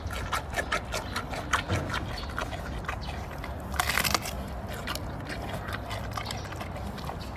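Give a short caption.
Giant panda biting and chewing bamboo shoot.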